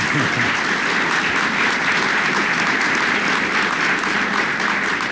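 An audience of many people applauding: a dense, even patter of hand claps that thins out near the end.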